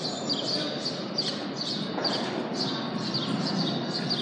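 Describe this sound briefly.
Horse cantering on sand arena footing.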